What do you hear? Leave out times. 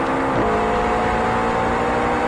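After a short intro sound, an Audi R8 LMX's naturally aspirated 5.2-litre V10 accelerates hard, heard from inside the cabin, its pitch climbing in each gear and dropping sharply at several upshifts.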